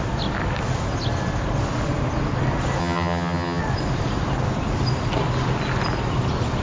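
Open-air ambience: a steady low hum with faint bird chirps and a few small ticks. A faint gliding tone passes about two and a half seconds in.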